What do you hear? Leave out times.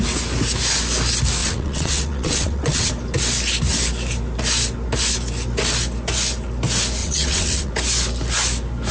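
Angled paintbrush swishing paint onto a textured wall.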